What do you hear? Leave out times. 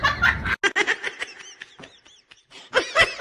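A person laughing.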